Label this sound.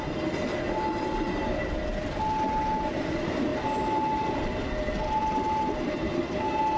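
train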